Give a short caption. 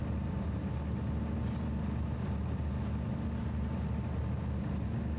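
Heavy diesel engine running steadily, a loud, constant low drone.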